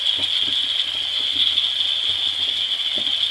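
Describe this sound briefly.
Chicken pieces cooking in their own yogurt-and-spice marinade in a pan: a steady sizzle of bubbling juices with faint scattered pops.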